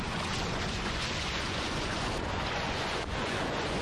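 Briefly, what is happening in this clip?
Surf washing in and breaking over a sandy beach shallows, with strong wind buffeting the microphone in a heavy, steady rumble.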